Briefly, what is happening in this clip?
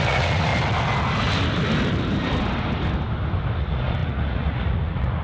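A Boeing 767-424ER's twin General Electric CF6 turbofan engines at takeoff thrust: a steady deep roar through the takeoff roll. It turns harsher and brighter as the jet passes.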